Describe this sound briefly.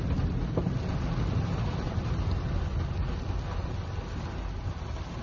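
Steady, dense noise inside a car driving through a heavy rainstorm: rain beating on the roof and windscreen over the engine and road noise.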